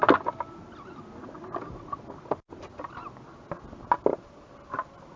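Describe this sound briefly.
Scattered wooden knocks and clatters as timber panels and garden debris are handled and moved.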